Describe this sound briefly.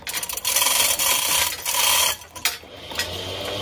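Hand chain hoist lifting a black walnut log: the chain is hauled through the hoist in long runs, a steady ratcheting, rattling clatter broken by short pauses.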